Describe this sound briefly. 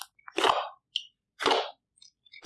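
Hands kneading and squeezing a large mass of slime in a plastic tub.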